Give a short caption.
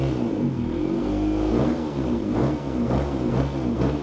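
Yamaha WR155 supermoto's single-cylinder engine revved by hand on the stand in a quick series of throttle blips, its pitch rising and falling with each one.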